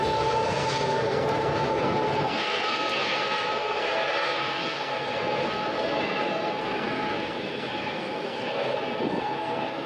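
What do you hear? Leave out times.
Union Pacific coal trains rolling past on the climb: a steady rumble of the coal cars' wheels on the rails.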